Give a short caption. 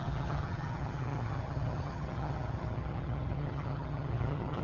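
Steady wind rush over the microphone and road noise of a Yamaha NMAX 155 scooter being ridden along a highway.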